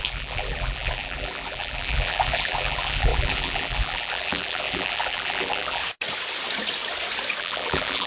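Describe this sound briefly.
A small stream trickling over rocks, a steady watery hiss.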